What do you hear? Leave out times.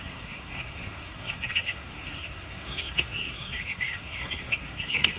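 A large flock of young broiler chicks peeping: a dense, continuous chorus of short, high chirps.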